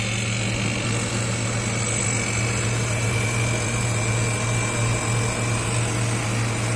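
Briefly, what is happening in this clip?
Steady electrical hum of the Voltas 320-litre deep freezer's compressor and condenser running, a low drone with a faint higher whine.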